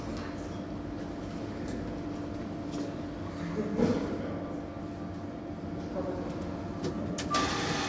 sparkasse, cash machine
Wed., 03.09.2008, 23:30
i discovered that there was no money left, so i've quickly decided to make a sound walk to the bankomat. here's where the walk ended.
Köln, 3 September 2008, 23:30